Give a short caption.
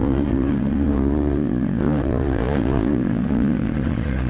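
2023 Husqvarna FC450 motocross bike's 450 cc single-cylinder four-stroke engine under hard riding. The engine pitch rises and falls over and over as the rider works the throttle and gears around the track.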